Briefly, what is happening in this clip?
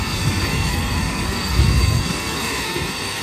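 Boeing CH-47 Chinook's twin T55 turboshaft engines running on the ground with a steady high turbine whine and rush, the tandem rotors turning.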